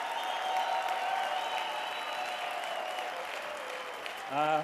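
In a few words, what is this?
applause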